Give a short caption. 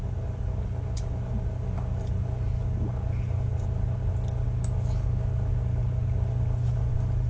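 A steady low hum runs throughout.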